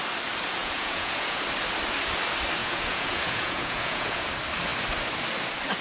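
Steady rushing hiss of sea surf. A short falling call cuts through about five and a half seconds in.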